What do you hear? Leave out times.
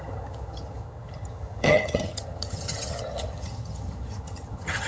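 Aerosol brake cleaner sprayed onto a motorcycle's front brake caliper.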